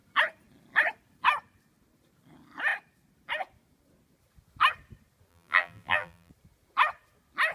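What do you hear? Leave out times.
A dog barking: about a dozen short, sharp barks in irregular pairs and threes, with short pauses between.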